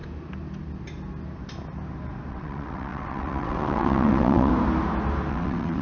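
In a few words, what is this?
vehicle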